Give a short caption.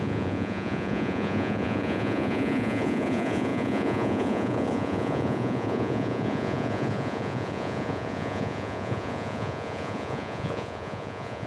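SNCF BB 63500-series diesel-electric locomotive (BB 64047) passing close by.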